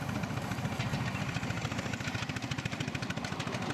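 7¼-inch gauge miniature steam locomotive, ROD No. 5319, hauling a passenger train, running with a rapid, even rhythmic beat.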